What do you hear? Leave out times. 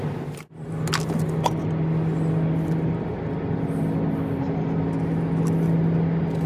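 Small metal parts of a vintage Dunlap jigsaw's gearbox clicking and clinking as they are handled and worked with a screwdriver: a few sharp clicks.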